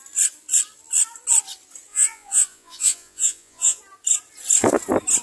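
Yellow-vented bulbul nestlings begging: a steady run of short, very high-pitched cheeps, about two a second. About four and a half seconds in there is a brief, louder rustle.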